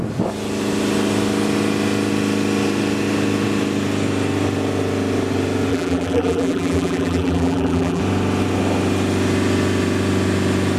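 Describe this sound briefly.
Outrigger fishing boat's engine running steadily while under way.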